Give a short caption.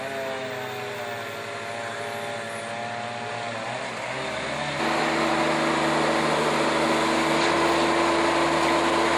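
Boxer mini skid steer's diesel engine running.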